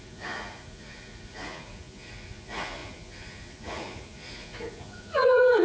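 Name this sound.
breathing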